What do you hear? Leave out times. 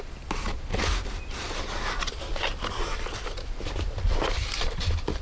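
Cardboard mailer box opened by hand: the lid flaps are lifted and the paper packing inside is handled, giving irregular crackling, rustling and scraping.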